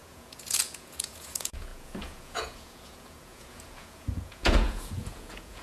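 Kitchen handling sounds: a few light clicks and taps in the first two seconds or so. About four and a half seconds in comes a louder clunk with a short rattle, which fits a wall oven's door being pulled open, and a couple of small knocks follow.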